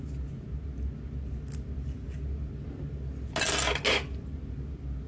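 Metal hair clip being handled and pushed into hair at the hairline: faint clicks, then a short, loud scraping rustle about two-thirds of the way in, over a steady low hum.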